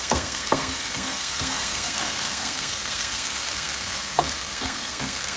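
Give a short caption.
Chopped tomato and spice paste frying in a pan on a gas stove.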